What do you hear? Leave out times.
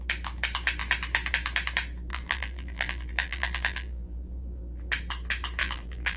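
Sharp plastic clicks from a small toy revolver being worked: scattered single clicks.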